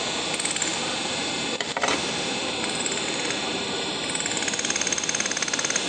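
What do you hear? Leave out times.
A steady, loud rushing noise of workshop machinery running. Over it come a few short, high, falling squeaks and a couple of light taps as the welded sheet-metal letter is handled on the bench.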